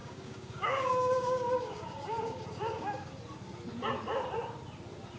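Baby macaque crying: a long, level-pitched cry about a second in, followed by several shorter cries that rise and fall.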